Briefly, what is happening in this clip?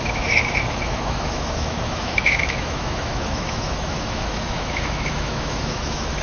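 Insects chirring in a steady high-pitched drone, typical of crickets, with a few short, faint sounds now and then.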